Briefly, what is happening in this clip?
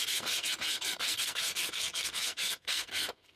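Woodworking on a wooden wheelbarrow handle: short, irregular hand-tool strokes on wood.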